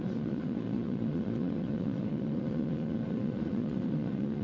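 Boeing 737-700's CFM56-7B turbofan engines heard from inside the cabin over the wing during the climb after takeoff: a loud, steady low roar with a constant hum running through it.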